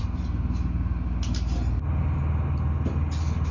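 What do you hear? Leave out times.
Steady low drone of a cargo ship's engines and machinery, with scattered clicks and scrapes as a paint can lid is pried open and the paint stirred.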